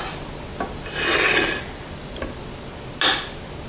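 Knife cutting a piece of pecorino cheese: a soft scrape about a second in, then a single sharp tap about three seconds in.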